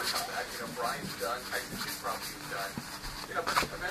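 Trading cards flipped through by hand, soft scattered flicks and slides of card against card.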